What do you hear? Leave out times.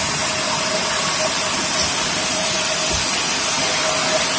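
Vertical band sawmill running, its blade cutting through timber fed on the carriage.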